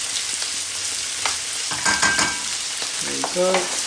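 A wooden spoon stirs toasted moong daal and spices in a heavy pot, over a steady sizzle of oil frying. About halfway through come three or four quick sharp knocks, and near the end a short pitched sound.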